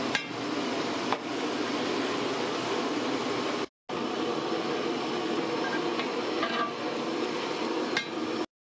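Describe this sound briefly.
Big pots of rice and meat gravy boiling hard: a steady bubbling hiss, with scattered sharp clinks of a steel ladle knocking against the metal pot.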